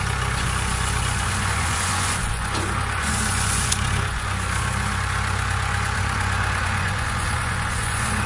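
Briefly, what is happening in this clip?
Diesel engine of a tractor-mounted sugarcane grab loader running steadily as its grapple gathers and lifts bundles of cut cane.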